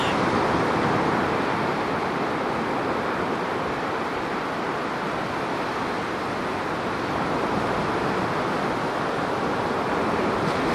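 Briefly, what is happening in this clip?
Ocean surf breaking along the beach and washing up the sand.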